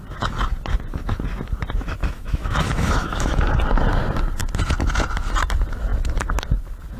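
Footsteps crunching on gravel and broken rubble close to the microphone, an irregular run of sharp clicks over a steady low rumble.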